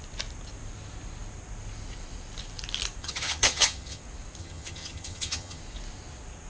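Cellophane wrapping crinkling and tearing as it is peeled off a fly rod's cork grip, with a cluster of louder, sharp crackles around the middle.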